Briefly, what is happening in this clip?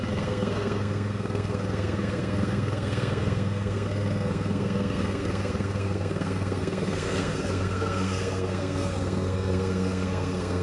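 An Indian Army HAL Dhruv helicopter running on the ground, its rotor making a loud, steady rapid beat over the turbines.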